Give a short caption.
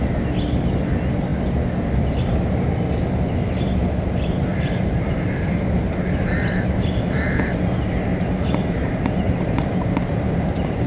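Bird calls, short and often in pairs, over a steady low background rumble, with scattered sharp pops of a tennis ball struck by a racket and bouncing off a practice wall.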